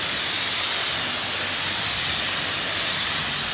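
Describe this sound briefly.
Pressure-washer lance spraying water onto a car's paintwork: a loud, steady hiss over a steady low hum.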